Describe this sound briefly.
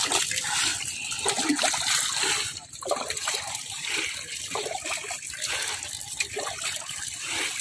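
Shallow water running and trickling through a bamboo screen into a woven basket, with irregular light splashing from hands working in the water.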